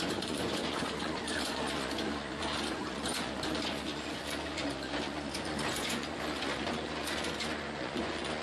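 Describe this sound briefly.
Swamp buggy running along a bumpy dirt trail, its engine droning under a constant rattle and clatter from the open vehicle's frame.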